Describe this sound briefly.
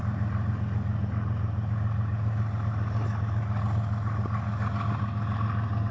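CN freight train rumbling steadily as it passes.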